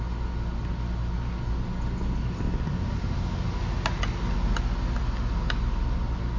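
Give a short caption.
A steady low mechanical hum.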